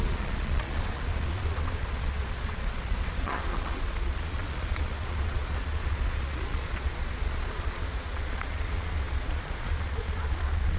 berlin, schwarzer kanal, people - berlin, schwarzer kanal, rain, people
rain, dogs people, binaural recording